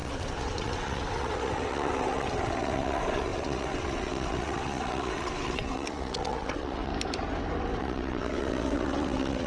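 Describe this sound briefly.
Wind rushing over the microphone and the tyres of a 2021 Giant Trance X mountain bike rolling over a dirt trail, with scattered clicks and rattles from the bike.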